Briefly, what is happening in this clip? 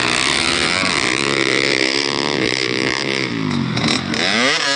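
Several pit bike engines racing on a dirt track, overlapping as the bikes pass, their pitch rising and falling with the throttle and gear changes.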